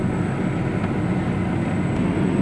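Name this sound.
car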